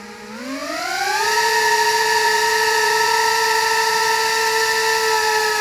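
Electric motors and propellers of a Huiying Toys Skull mini quadcopter (GW008 / HY-853) spinning up, a whine that rises in pitch over the first second and a half and then holds steady. Near the end the pitch starts to sink slightly as the motors ease off.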